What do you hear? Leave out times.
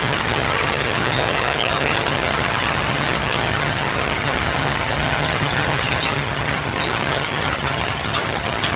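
Steady rain falling on leafy garden plants, an even unbroken wash of drops on the foliage.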